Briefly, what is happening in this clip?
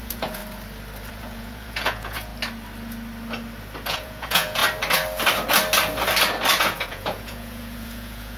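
Komatsu PC45 mini excavator's diesel engine running steadily while it digs wet mud.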